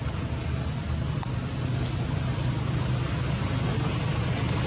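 Steady outdoor background noise: a low rumble with an even hiss over it, growing slightly louder, and a faint click about one and a half seconds in.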